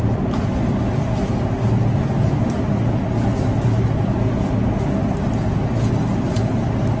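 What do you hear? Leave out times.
Steady low background rumble, with scattered faint ticks and rustles as flower stems and leaves are handled.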